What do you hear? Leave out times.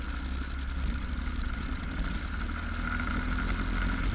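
Racing go-kart engine running hard at speed through a lap, heard from the kart itself, with a heavy low wind rumble on the onboard camera's microphone.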